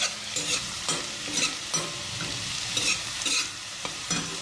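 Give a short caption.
Diced potatoes sizzling as they fry in hot butter and olive oil in a steel kadai, stirred with a perforated metal slotted spoon that scrapes and knocks against the pan.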